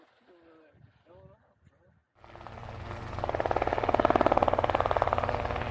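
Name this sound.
helicopter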